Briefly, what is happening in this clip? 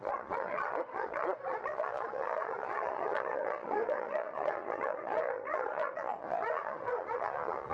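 Several dogs barking and yapping at once, their barks overlapping into a continuous din with no break.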